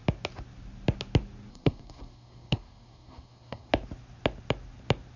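Pen on paper during handwriting: an irregular scatter of faint sharp ticks as the pen tip strikes the page, over a faint steady low hum.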